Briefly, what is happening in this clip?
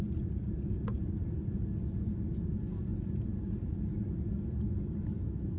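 Steady low roar inside the cabin of a Boeing 777-300ER airliner climbing after takeoff: jet engines at climb power and rushing airflow.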